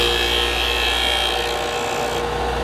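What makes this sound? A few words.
disc sander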